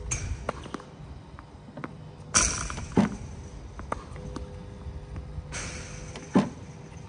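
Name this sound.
ball machine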